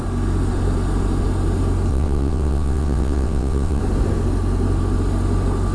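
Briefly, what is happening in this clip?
Motorcycle cruising at a steady pace, heard from on the bike: a continuous low engine drone mixed with wind and road noise.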